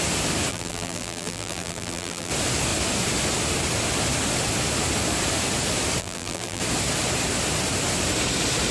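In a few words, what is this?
stream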